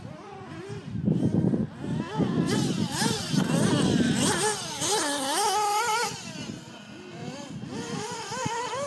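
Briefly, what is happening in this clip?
Several radio-controlled off-road buggies racing, their small engines whining high and rising and falling in pitch as they rev and back off through the track. The sound swells and fades as the cars pass near and away.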